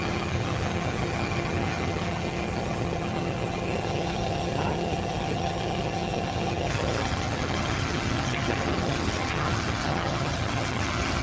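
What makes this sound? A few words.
excavator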